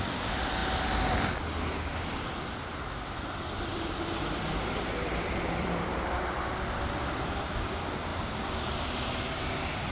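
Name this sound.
road traffic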